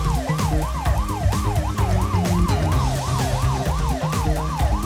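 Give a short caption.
Police siren in a fast yelp.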